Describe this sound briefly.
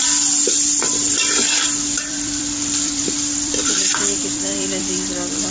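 Metal slotted spatula stirring and scraping a masala of fried onions, tomatoes and green chillies in a metal pot, with the steady sizzle of the masala frying in ghee and repeated sharp clicks of the spatula against the pot. A steady low hum sits underneath.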